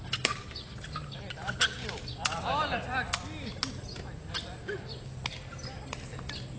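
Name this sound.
takraw ball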